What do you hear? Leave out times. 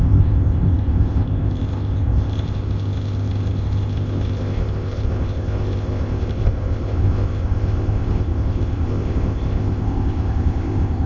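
Moskvitch 412's four-cylinder engine and tyre noise heard from inside the cabin while cruising along a road.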